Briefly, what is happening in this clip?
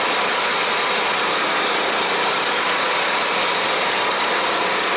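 Engine of a riding pesticide sprayer (AP1) running steadily and loud close to the microphone, a constant noise with a faint steady whine in it.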